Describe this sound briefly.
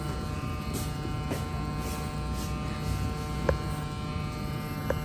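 Electric hair clippers running with a steady buzz while cutting hair, with a few light clicks.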